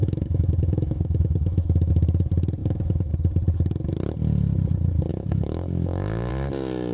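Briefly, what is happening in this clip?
Yamaha FZ-S single-cylinder engine running through an aftermarket Akrapovic exhaust, loud and pulsing at idle.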